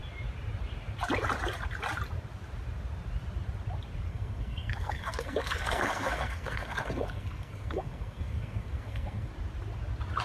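Floodwater trickling and lapping around debris and saplings, in faint splashy spells: a short one about a second in, a longer one in the middle and another near the end.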